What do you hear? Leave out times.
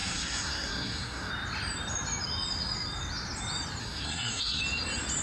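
Dawn chorus: many songbirds singing at once, with overlapping chirps and trills, over a steady low background rumble.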